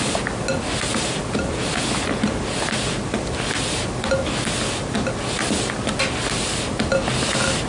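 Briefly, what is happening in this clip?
A spatula folding a thick, creamy strawberry cream-cheese mixture in a glass bowl.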